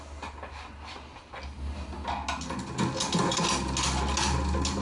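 Hand-cranked bicycle drivetrain with a VECTr variably expanding chainring: the chain and the chainring's sliding tooth segments run with a quick, irregular clicking and rattling. It starts about halfway through and grows louder.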